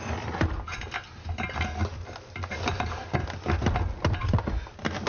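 Steel combination wrench clinking and scraping against a rusty exhaust-flange bolt while it is worked back and forth, with many irregular metal clicks and knocks as the rusty pipe shifts on the wooden bench.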